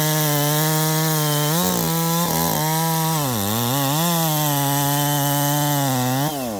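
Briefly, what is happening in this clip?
Two-stroke chainsaw cutting a felling notch into the base of a fir trunk, running at high revs under load.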